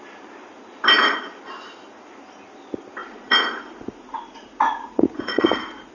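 Scattered clinks and knocks like dishes or metal pots being handled: several separate sharp sounds with a ringing tone, coming every second or so, the last few near the end the loudest.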